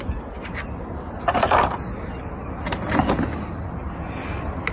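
Plastic model-kit sprues and the kit's box being handled and shifted, giving two short rustles and a couple of light clicks near the end.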